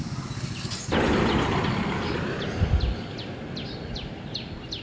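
A small bird calling over and over, each call a short falling chirp, about two or three a second. About a second in, a sudden loud hiss comes in and slowly fades; it is the loudest sound here.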